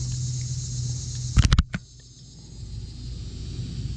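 Steady high-pitched insect buzz, with a quick cluster of four or five sharp knocks about one and a half seconds in, after which the buzz is fainter.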